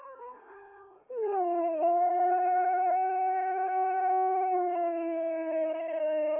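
Husky howling: a shorter, quieter howl first, then from about a second in one long, much louder howl, held steady and slowly falling in pitch.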